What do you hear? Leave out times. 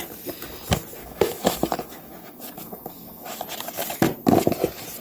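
A cardboard speaker box and its wrapping being opened by hand.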